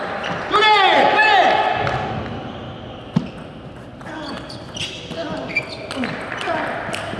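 Table tennis rally: the celluloid ball clicking off rackets and table at irregular intervals, with squeaks of players' shoes on the court floor, loudest about half a second in.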